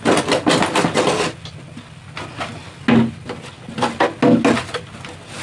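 Plastic rear housing of a Samsung 21-inch slim CRT television being worked loose and pulled off its chassis: a string of plastic knocks, clicks and scrapes, in clusters near the start and about half a second in, then single knocks about two and a half seconds in, nearly four and a half seconds in and near the end.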